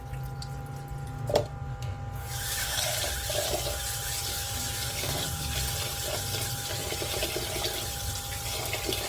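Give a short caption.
Tap water running into a stainless-steel pot of rice while the grains are swished and rubbed by hand.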